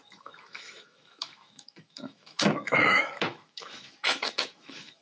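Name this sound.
eating by hand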